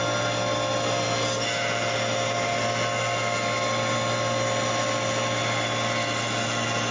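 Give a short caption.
Double-sided milling machine for edging wooden bed-base lamellae running steadily, its cutter-head motors and feed conveyor giving a loud, even whine of several steady tones over a low hum as the lamellae are fed through.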